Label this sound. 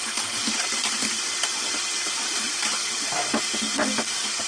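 hum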